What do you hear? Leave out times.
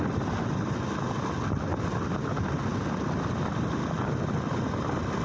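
A motorbike running on the move, with dense rushing road and wind noise and no clear engine note.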